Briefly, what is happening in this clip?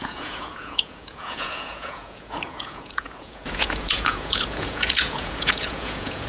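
Close-up chewing of a mouthful of ice cream with nut and chocolate-ball pieces in it: soft wet mouth sounds with small crunches. It gets louder.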